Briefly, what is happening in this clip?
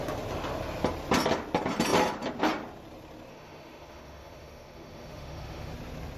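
Concrete mixer truck engine idling steadily.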